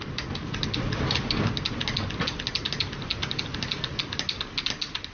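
Hand-operated hydraulic crimper with hexagonal dies being pumped by its lever handle, giving a rapid, uneven run of sharp clicks, several a second, as the ram closes the dies.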